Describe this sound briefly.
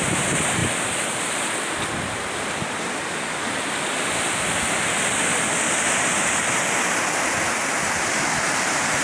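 Sea surf washing over rocks below a seawall.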